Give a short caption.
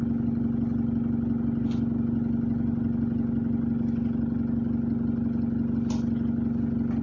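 Bus engine and drivetrain running, heard from inside the bus, with occasional sharp rattles.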